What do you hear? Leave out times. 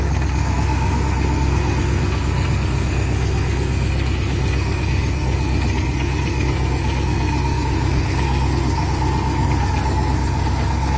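A 1964 Studebaker Avanti's 289 V8 idling steadily.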